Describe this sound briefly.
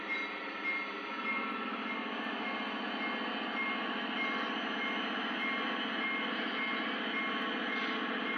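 Lionel O-gauge SD70ACe diesel locomotive running, its onboard sound system playing a steady diesel engine drone through a small speaker.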